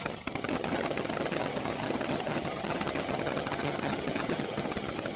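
Fireworks barrage crackling: a dense, continuous rattle of rapid pops and crackles that comes in sharply about half a second in.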